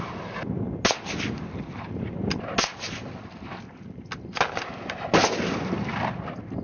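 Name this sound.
rifle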